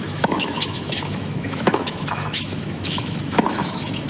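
Tennis rally: racquets hitting the ball three times, about a second and a half apart.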